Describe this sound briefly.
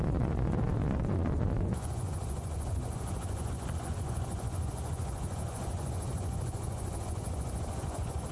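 Steady helicopter rotor and engine noise, heard from aboard the aircraft.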